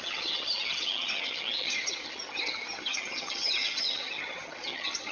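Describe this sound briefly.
Songbirds chirping and singing busily throughout, over the steady splashing of a small forest stream pouring over a little drop into a pool.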